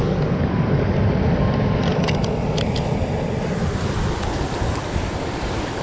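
Ocean surf breaking on a lava-rock shoreline, with wind buffeting the microphone: a steady low rumble. A few small clicks sound about one and a half to two and a half seconds in.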